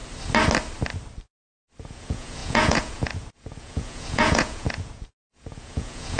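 Click beetle snapping: sharp clicks, a loud pair close together with a few fainter ones, repeated in four short takes cut apart by dead silence. The snap is the click mechanism the beetle uses to leap when disturbed.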